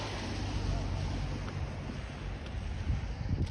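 Wind blowing over the phone's microphone outdoors in the snow: a loud, steady rushing noise, strongest at the start and easing a little, with a sharp knock at the very end.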